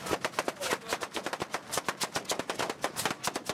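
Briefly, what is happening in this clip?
Italian street batteria.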